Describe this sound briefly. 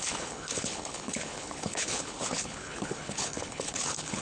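Footsteps of several people walking down stone steps and onto a gravel-strewn path: irregular hard heel clicks.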